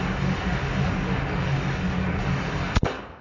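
A single gunshot about two and a half seconds in, over a steady low hum at an indoor shooting range; right after the shot the recording's level drops away sharply.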